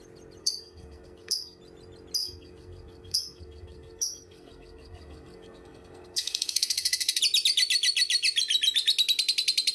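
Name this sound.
lovebird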